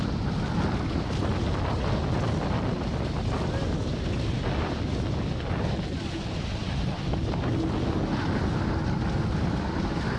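Wind buffeting the microphone and water rushing and spraying along the hull of a Hobie 16 catamaran sailing at speed. A faint steady hum comes in during the second half.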